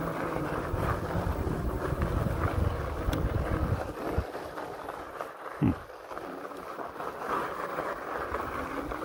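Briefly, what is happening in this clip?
Riding a Philodo fat-tyre electric bike over a dirt trail: wind rushing over the microphone, with a steady rumble from the tyres and ride.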